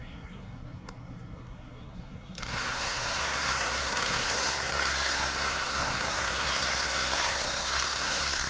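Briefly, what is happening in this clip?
Rapala electric fillet knife running as it cuts a fillet from a sheepshead along its heavy rib cage.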